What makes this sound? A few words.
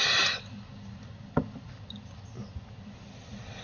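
sigh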